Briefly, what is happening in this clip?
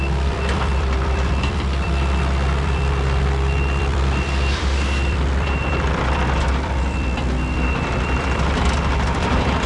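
Kubota KX080-3 excavator's diesel engine running steadily as the boom, bucket and tracks work, with scattered metal clanks.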